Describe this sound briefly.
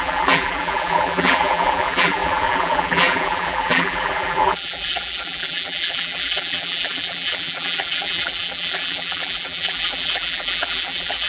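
Model steam mill engine running on live steam: a steady hiss of steam with regular exhaust beats in time with the engine's strokes.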